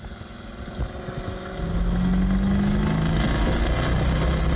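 1962 Oldsmobile Jetfire's turbocharged 215 V8 running as the car drives toward the camera. The engine gets louder over the first two seconds, then holds a steady drone.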